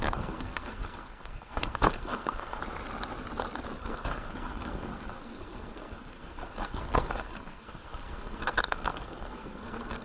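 Mountain bike riding down a rough dirt and grass track: tyres rumbling over the ground, with rattles and knocks from the bike as it hits bumps. Sharper clacks come about one and a half, six and a half and eight and a half seconds in.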